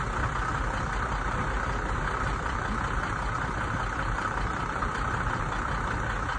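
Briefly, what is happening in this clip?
Komatsu D31P bulldozer's diesel engine running steadily, an unbroken mechanical drone.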